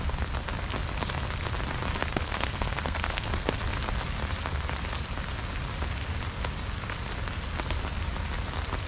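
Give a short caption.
Steady rain pattering, with many small scattered drop ticks over a low steady rumble.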